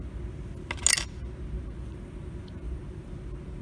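A single brief metallic clink about a second in, as the small metal parts of a toggle switch are handled on a wooden tabletop during disassembly, over a steady low hum.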